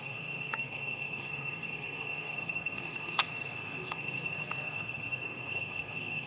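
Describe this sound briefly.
Steady, high-pitched drone of insects, a chorus of unbroken tones, with a few short sharp clicks.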